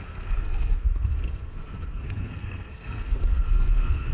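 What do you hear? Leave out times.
Land yacht running fast over sand, heard as heavy gusting wind rumble on the camera microphone. A steady faint high whistle and scattered small clicks and rattles run under it.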